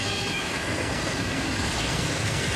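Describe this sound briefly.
Double-stack intermodal freight train rolling past: the steady rolling noise of the well cars' wheels on the rails, with faint high-pitched wheel squeal running through it.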